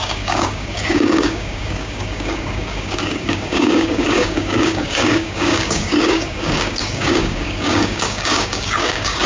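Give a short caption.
Close-up crunching of ice coated in matcha powder being bitten and chewed: a dense run of irregular sharp cracks and crunches.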